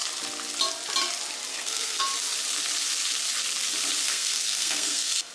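Chopped onions sizzling in hot mustard oil in a metal kadai, with a metal spatula scraping and clicking against the pan as they are stirred. The sizzle thickens after about a second and cuts off suddenly near the end.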